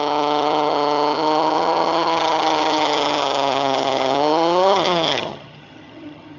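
Pneumatic air gun spinning a car alternator by its pulley: a loud, steady mechanical whine. About four and a half seconds in, the pitch rises and then falls, and the whine stops suddenly about a second later.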